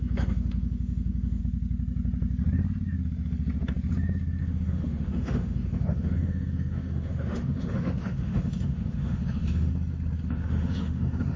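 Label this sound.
ATV engine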